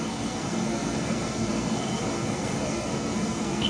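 Steady mechanical hum with a low drone and an even hiss, unchanging throughout, like a fan or an engine running.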